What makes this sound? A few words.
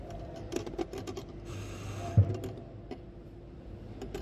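coffee grinder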